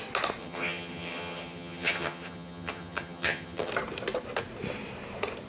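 Irregular sharp clicks and taps of a handheld blender's motor housing being handled and unscrewed with a screwdriver, with a dozen or so knocks spread unevenly.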